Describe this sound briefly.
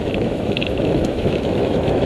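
Mountain bike rolling along a gravel singletrack: a steady tyre rumble with a couple of sharp clicks and rattles from the bike.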